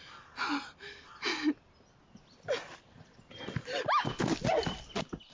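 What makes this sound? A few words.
crying woman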